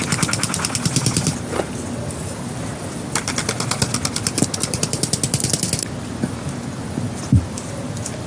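A stainless steel mesh sieve sifting flour, rattling in quick even ticks of about ten a second, in two runs with a pause of about two seconds between them. Near the end, one soft thump as a silicone spatula goes into the flour in the glass bowl.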